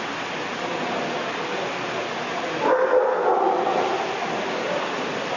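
A dog barks once, about halfway through, a short pitched call over a steady hiss of hall noise.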